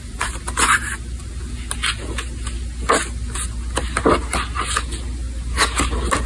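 Pages of a softcover book being turned by hand: faint paper flicks and rustles, with a louder run of rustling near the end.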